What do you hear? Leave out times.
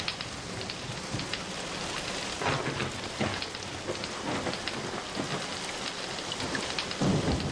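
Heavy rain pouring steadily onto leaves and wet pavement in a thunderstorm, with a low rumble of thunder swelling and fading several times.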